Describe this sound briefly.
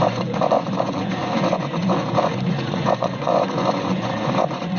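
Lightning Audio subwoofer playing in free air, overdriven by a Hifonics BRZ 1700.1 amplifier far beyond its 300 W rating, giving loud, harsh, distorted buzzing bass with rapid crackling.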